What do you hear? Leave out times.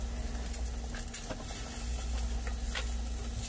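Light taps and rustles of tortillas being handled on a hot griddle pan, a few faint clicks scattered through, over a faint steady hum.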